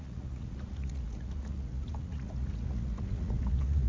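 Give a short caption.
Wind buffeting the microphone.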